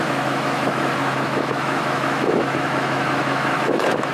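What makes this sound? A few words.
rifle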